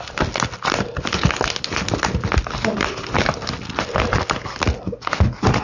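Packaging being torn open and crinkled by hand while a delivered part is unpacked: a dense run of crackles and rips, with a brief pause about five seconds in.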